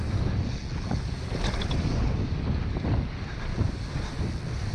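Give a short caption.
Wind buffeting an action camera's microphone on a fast downhill mountain-bike run, over tyres rolling across dirt and loose stones and the bike rattling in many short sharp clicks and knocks.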